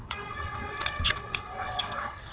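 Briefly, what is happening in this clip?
Chewing and mouth sounds of people eating a rice-and-curry meal with their hands, with a few sharp clicks and smacks.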